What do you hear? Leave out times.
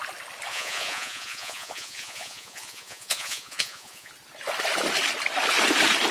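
Shallow stream water splashing and sloshing in irregular bouts, with quieter trickling between them: water being stirred and churned in the river.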